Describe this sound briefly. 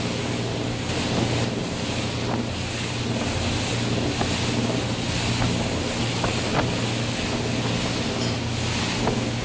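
Motorboat running fast through rough water: a steady low engine hum under the rush of waves and spray, with wind buffeting the microphone. A few sharp knocks cut through.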